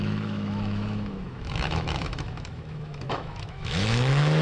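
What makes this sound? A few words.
car engine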